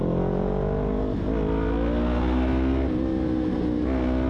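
Sport motorcycle engine running steadily under way, its note dipping briefly and recovering three times, about a second and a half, three and four seconds in.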